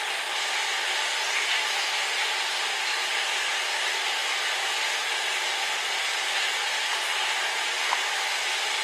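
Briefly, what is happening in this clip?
A steady, even hiss with a few faint ticks, as a person eats cornstarch chunks from a spoon.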